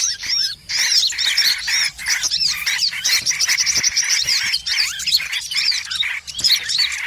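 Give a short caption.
Dense, unbroken chorus of many small birds' chirps, whistles and fast trills at a steady high level: a bird-luring call recording (suara pikat) meant to draw birds of all kinds in.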